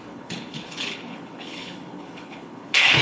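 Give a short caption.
Clicks, knocks and rattles from work inside a sheet-metal CNC control pendant cabinet. It opens with a quick, even run of about nine sharp clicks.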